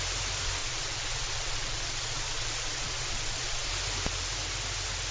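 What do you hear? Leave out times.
Loud, steady static hiss with a low electrical hum underneath, unchanging throughout; no animal or household sound stands out above it.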